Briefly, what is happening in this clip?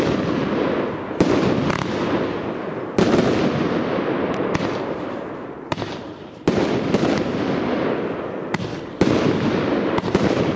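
Spartan 64-shot compound firework cake firing a steady barrage of aerial shells.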